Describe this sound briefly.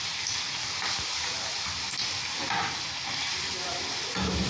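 Rolls shallow-frying in hot oil in a metal frying pan.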